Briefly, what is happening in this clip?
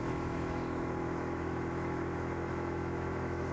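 Mercury 6 hp single-cylinder four-stroke outboard, a Tohatsu-built motor, running steadily under load with water rushing along the hull as the jon boat gathers speed toward plane. This is the slow climb onto plane in which the owner feels the motor bogging down.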